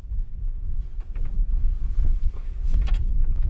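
Steady low rumble of wind buffeting the microphone, with a few faint clicks and rustles of wires being handled in a metal electrical box.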